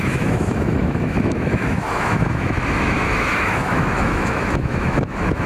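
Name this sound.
car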